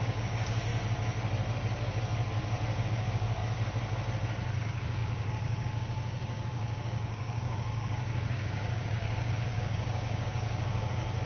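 Porsche 928 S4's V8 engine idling steadily, a low, even rumble that keeps running while automatic transmission fluid is added.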